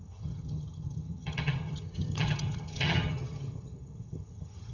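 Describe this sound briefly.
A hamster gnawing at a hanging seed stick.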